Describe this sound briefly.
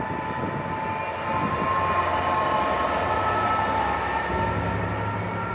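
DB Cargo Class 66 diesel locomotive running light engine.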